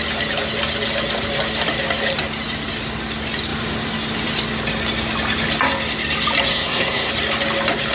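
Wire whisk stirring a thin soup mixture in a stainless steel bowl, with quick light clinks of the wires against the metal, over the soft sizzle of rice frying in the skillet beneath. One sharper clink about five and a half seconds in.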